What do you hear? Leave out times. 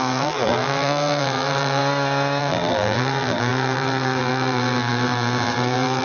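Gasoline chainsaw running at full throttle as it cuts through a western red cedar slab.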